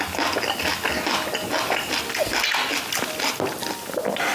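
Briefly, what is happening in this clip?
Close-miked eating sounds.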